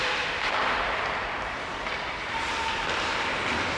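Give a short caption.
Ice hockey practice rink ambience: skate blades scraping the ice.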